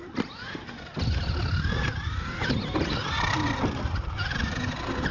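Radio-controlled monster truck's motor and drivetrain whining up and down in pitch as the throttle is worked, with tyres scrabbling on dirt. A sharp knock comes at the very start as the truck comes down, and the sound cuts off suddenly near the end.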